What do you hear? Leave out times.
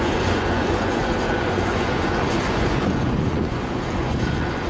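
Diesel heavy equipment running steadily.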